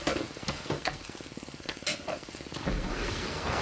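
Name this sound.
hand mixer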